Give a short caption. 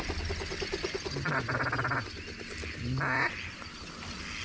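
Hand-blown duck call giving repeated bursts of hen quacks, about a dozen runs.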